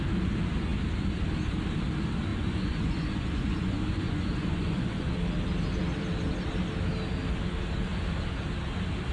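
Airbus A320-family airliner's jet engines running at low thrust: a steady rumble and hiss with a faint hum, easing off slightly toward the end.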